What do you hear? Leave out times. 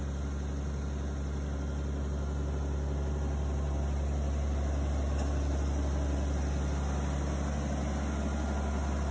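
CLAAS Dominator 98 combine harvester's diesel engine running steadily at idle, a deep, even hum with the machine's drives turning over.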